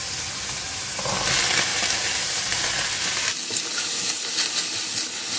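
Mustard green stems dropped into hot oil in a pan with fishballs, the sizzle jumping up loudly about a second in, then sizzling steadily as a spatula stirs them, with short scraping strokes.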